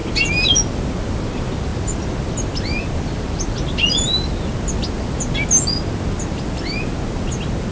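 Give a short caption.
Small aviary birds chirping: short, high calls that sweep in pitch, scattered throughout and sometimes several in quick succession, over a low steady background rumble.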